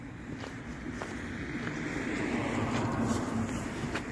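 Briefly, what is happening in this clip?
Street traffic: a low engine hum.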